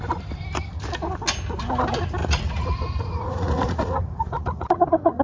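Backyard hens clucking and calling softly among themselves, with a quick run of short clucks about four and a half seconds in.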